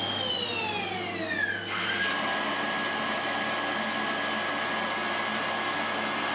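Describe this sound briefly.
Haas TL2 CNC lathe running with coolant spraying.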